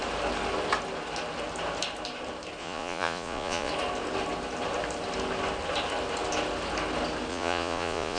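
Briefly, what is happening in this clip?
Rain falling on a steel drum: a dense, steady patter of drop ticks.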